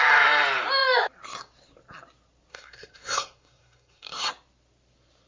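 A loud, wordless voice roaring like an animal for about a second, cut off abruptly, followed by a few short, faint breathy hisses.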